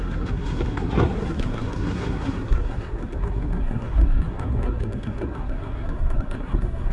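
Motorboat engine running close by, a steady low rumble.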